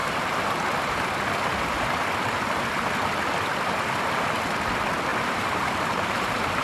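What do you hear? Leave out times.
Clear stream water spilling in a small cascade over a log into a shallow pool, a steady splashing rush that does not change.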